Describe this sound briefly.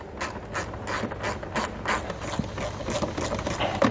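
Hand ratchet with a 7 mm socket clicking in uneven runs of quick clicks as a small screw holding the front fascia and wheel well liner is backed out.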